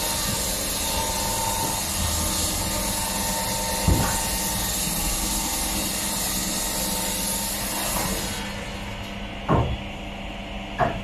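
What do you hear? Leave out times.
Construction site noise: a steady hiss with a few sharp knocks.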